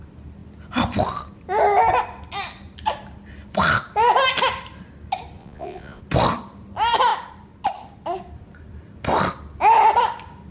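A baby laughing in repeated bursts, one about every two to three seconds, each beginning with a short sharp sound.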